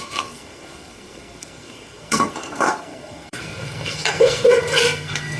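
Stainless-steel dishware clinking: a couple of knocks of steel bowls, then a steel serving spoon clinking against a steel bowl several times as curry is ladled out. A thin metallic ring hangs on briefly near the end.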